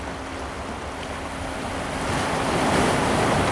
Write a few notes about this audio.
Sound of the waves, There are large cargo ships on the sea, Zoom H2n MS+ XY